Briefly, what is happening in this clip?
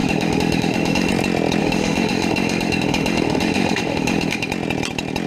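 Chainsaw idling steadily.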